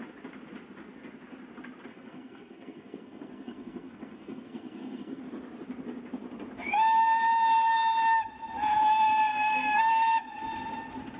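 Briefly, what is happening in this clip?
Steam locomotive hauling a train of coaches, its running noise steadily growing louder as it approaches.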